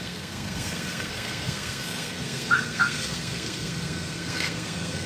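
Steady outdoor background noise with two quick, high chirps in a row about two and a half seconds in.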